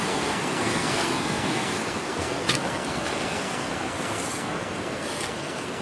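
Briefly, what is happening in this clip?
Heavy surf breaking against the rocks at the foot of a sea cliff: a steady rushing wash of waves that swells and eases slowly.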